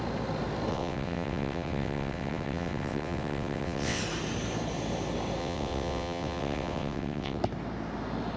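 Leftover R22 refrigerant hissing out of an air conditioner's liquid-line service port as the Schrader valve core is pulled with a valve core removal tool. The hiss gets sharper about three and a half seconds in and eases off near the end. A few small metal clicks follow as the brass parts go into a metal parts dish.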